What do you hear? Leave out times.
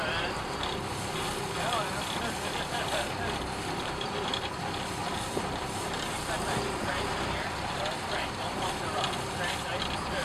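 Steady drone of a sport-fishing boat's engine running at low speed.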